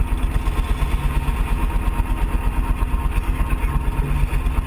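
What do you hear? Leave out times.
Off-road kart engine idling steadily with a fast, even throb.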